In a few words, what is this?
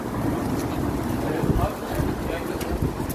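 wind noise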